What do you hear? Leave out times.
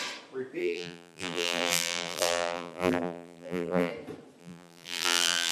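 Sheep being worked through a pen into a wooden handling chute: scattered bleating-like calls mixed with repeated clattering and knocking of hooves, gates and panels.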